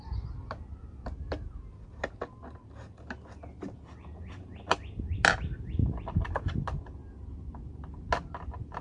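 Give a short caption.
Scattered sharp clicks and knocks of hands handling a plastic battery-pack case.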